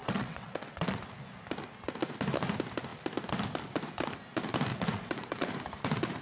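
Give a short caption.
Aerial fireworks display.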